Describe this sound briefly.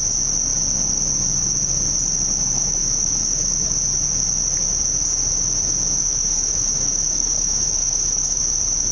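A steady chorus of insects trilling, one unbroken high-pitched drone.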